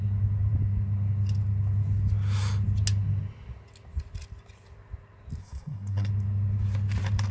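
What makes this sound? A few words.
electrical hum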